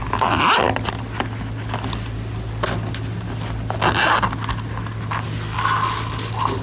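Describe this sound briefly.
Silicone zip coin purses handled close to the microphone.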